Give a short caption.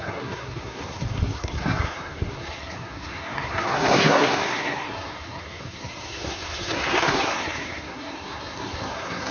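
Small sea waves breaking and washing up over a pebble beach.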